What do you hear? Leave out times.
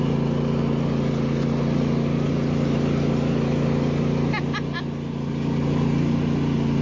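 Tractor engine running steadily at an even speed.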